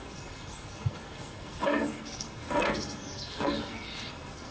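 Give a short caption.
Scattered steel knocks and clanks at a tractor's three-point hitch as a back blade's arm is levered into line with its hitch pin.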